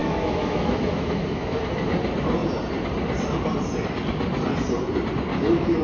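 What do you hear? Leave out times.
A JR Chuo Line electric commuter train pulling out of the station on a neighbouring track, with steady running noise.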